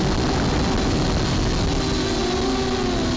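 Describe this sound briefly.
Motor of a low-flying aircraft running, its pitch wavering up and down, heard close on board under heavy wind rush.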